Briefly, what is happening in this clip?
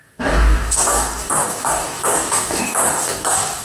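Table tennis rally.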